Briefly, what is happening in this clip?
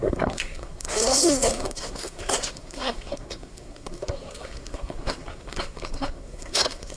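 Close-miked eating of whole raw marinated shrimp: shells crunching and cracking in many small bites, with chewing.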